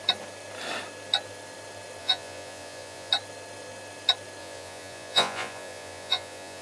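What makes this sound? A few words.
clock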